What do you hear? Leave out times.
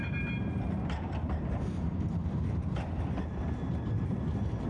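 Siemens Avenio low-floor tram rolling past at close range: a steady low rumble of wheels on rails.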